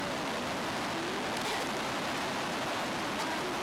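Loud, steady rush of sea wind and breaking surf on the microphone, close to overloading it.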